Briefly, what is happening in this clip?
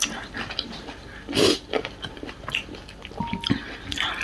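A person chewing and biting food close to the microphone, with irregular crunches and small clicks, while eating grilled seafood and a shredded vegetable salad.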